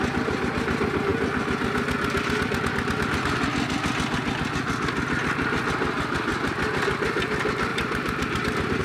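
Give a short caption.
Single-cylinder engine of a two-wheel walking tractor with cage wheels, chugging steadily under load as it plows wet paddy soil. It grows gradually fainter as the tractor moves away.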